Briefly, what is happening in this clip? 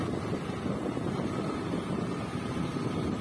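Motorcycle riding through traffic: steady engine, wind and road noise.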